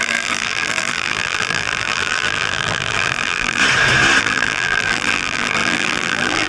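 Enduro motorcycle engine running hard as the bike is ridden over a dirt course. The engine note rises and falls again and again as the rider works the throttle and gears.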